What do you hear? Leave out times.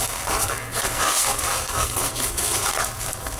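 Foam packing, a plastic bag and a cardboard box being handled as a bench power supply is unpacked.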